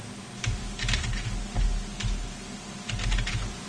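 Typing on a computer keyboard: a run of irregular keystrokes with low thuds.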